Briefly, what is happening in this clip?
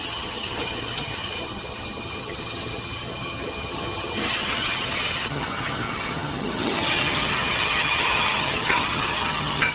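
Metal lathe turning a vented brake disc while the cutting tool machines its face: a steady machine hum with a thin, high cutting whine.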